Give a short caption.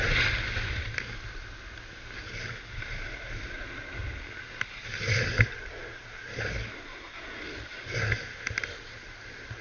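Wind buffeting a body-worn camera's microphone as its wearer slides down a groomed slope, with the hiss and scrape of edges over packed, icy snow that swells and fades through the turns.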